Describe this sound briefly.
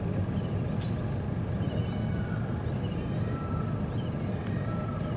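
Forest ambience: a steady high insect drone, with birds calling over it again and again in short downward whistles and chirps, over a low background rumble.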